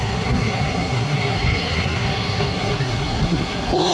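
BAe 146 four-engined jet airliner landing, its engines a steady distant rumble with a faint high whine that fades out about three seconds in. A child's singing voice starts near the end.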